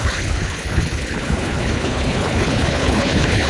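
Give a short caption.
Wind on the microphone over the wash of surf breaking on a sandy beach.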